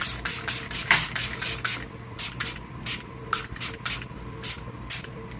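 Fine-mist pump bottle of Jaclyn X Robin All Set setting spray being pumped in many quick short puffs, about three a second, spaced further apart in the second half.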